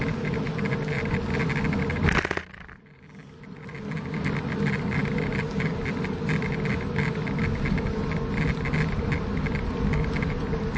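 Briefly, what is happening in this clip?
Wind rushing over the microphone of a camera riding on a bicycle, a steady buzzing rush mixed with tyre noise on the paved road.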